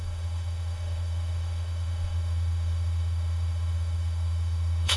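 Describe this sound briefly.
Strong wind on the microphone making a steady low rumble.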